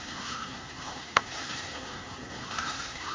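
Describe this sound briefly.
Short chirping animal calls, many in a row, each rising and falling in pitch. A few sharp clicks or knocks come in between.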